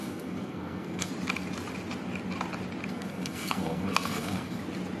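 Light clicks and scuffs of a thin cardboard box being handled and slid open, with a louder knock near the end, over a steady low hum.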